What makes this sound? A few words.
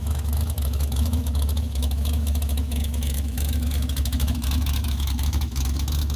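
dragster engine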